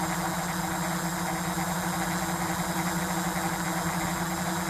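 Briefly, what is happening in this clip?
Multirotor drone's motors and propellers humming steadily.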